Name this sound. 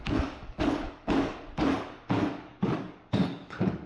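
tool knocking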